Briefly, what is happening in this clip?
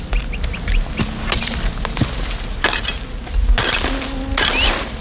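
A hand tool striking, with about seven sharp blows at uneven intervals.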